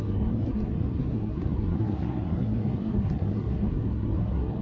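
Road and engine noise inside a car driving along a highway: a steady low drone with no change in pace.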